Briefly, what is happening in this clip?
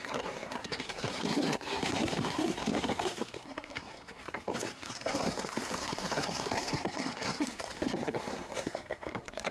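Plastic-wrapped KitKat bars and cardboard cartons being handled and piled up: irregular crinkling and rustling with many small clicks and taps.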